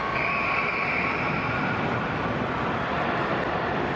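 Roller coaster train running along its steel track: a steady rumble of wheels with a held high whine over it.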